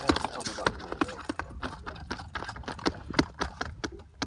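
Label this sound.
fish handling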